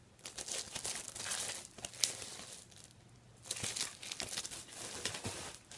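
Plastic outer sleeve of an LP album box crinkling and rustling as it is handled, in two stretches of about two seconds each.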